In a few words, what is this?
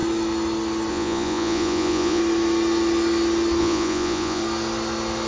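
pressure washer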